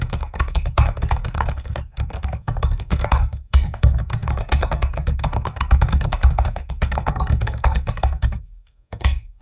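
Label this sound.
keyboard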